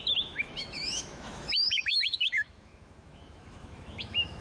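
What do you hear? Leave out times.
Red-whiskered bulbul and Oriental magpie-robin singing.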